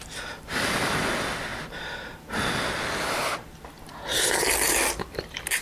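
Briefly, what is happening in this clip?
Close-miked eating of udon noodles in broth: loud slurps of thick noodles and broth come in two runs of several each, with wet chewing and small mouth clicks in between.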